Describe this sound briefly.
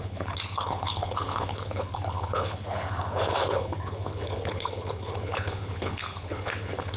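Close-miked chewing and mouth sounds of someone eating rice, with frequent sharp clicks of chopsticks against a metal bowl, over a steady low hum.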